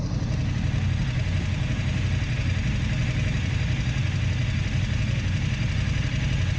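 Motorcycle engine running steadily, with a low hum and a hiss that grows louder about half a second in.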